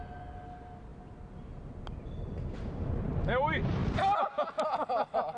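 Low rumble of wind on the microphone that builds over the first four seconds, with a faint click about two seconds in. From about three and a half seconds in, men's voices exclaim with rising pitch and then talk excitedly.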